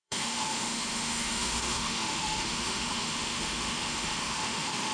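Large sawmill band saw running steadily, its blade sawing through timber with an even, hissing whine.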